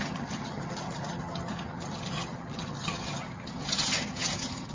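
Disposable plastic glove crinkling faintly and irregularly as a gloved hand presses and pats a slab of yaksik, the sweet glutinous rice cake, with a soft squish.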